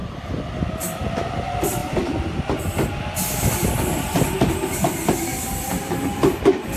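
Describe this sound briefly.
Electric double-deck suburban train pulling away.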